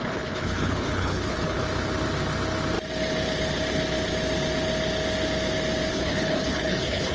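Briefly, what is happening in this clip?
Case backhoe loader's diesel engine running steadily at low revs while the backhoe arm is worked, with a steady high whine over the engine.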